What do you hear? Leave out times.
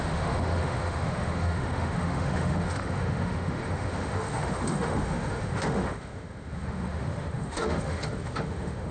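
Heavy four-wheel-drive military truck's diesel engine running under load as it crawls through muddy off-road ruts.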